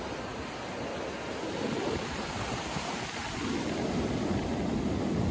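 Atlantic surf breaking on the beach: a steady wash of waves that grows louder in the second half, with a low rumble near the end.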